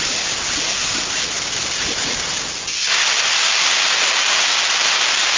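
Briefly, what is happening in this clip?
Steady hissing noise of steel being worked, with no hammer blows.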